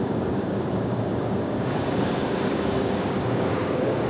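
Water and soap spray from a PDQ LaserWash 4000 touchless car wash beating on the car, heard from inside the cabin as a steady rushing wash. The hiss changes character about two seconds in.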